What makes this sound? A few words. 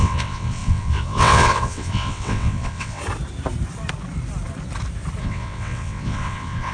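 horse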